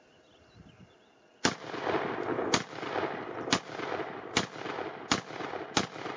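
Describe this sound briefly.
M1 Garand semi-automatic rifle in .30-06 fired in rapid succession.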